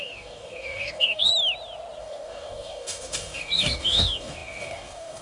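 Common kestrel chicks calling from the nest: groups of short, high, arched chirps, loudest about four seconds in, over a faint steady hum.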